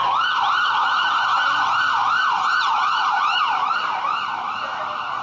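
Emergency vehicle siren in a fast yelp, its pitch rising and falling about three times a second, blurring into a steadier tone in the last second or so.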